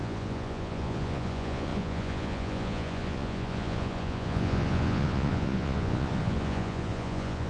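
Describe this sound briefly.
Sea surf breaking and washing over a rocky shore.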